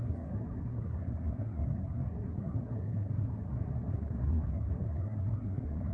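Steady low background rumble with no speech, and a brief soft swell about two-thirds of the way through.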